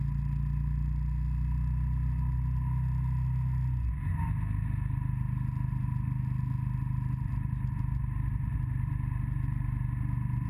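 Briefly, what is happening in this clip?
Motorcycle engine running steadily under way on a climbing road.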